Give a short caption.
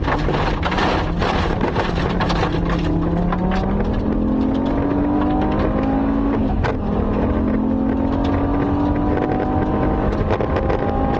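Rally car engine heard from inside the cabin at full effort, revving up, dropping sharply at a gear change and holding high revs.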